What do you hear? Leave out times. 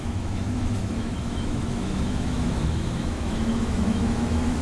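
Cabin sound of a 2012 Nova LFS city bus under way on wet road.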